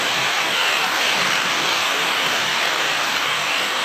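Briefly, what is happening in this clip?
Steady, even rushing noise that does not change through the whole stretch, with no clear calls or knocks standing out.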